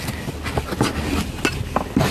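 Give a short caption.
Handling noise inside a car: scattered small clicks, knocks and rustles as blankets, a bottle and other things are moved about, with some soft murmured speech.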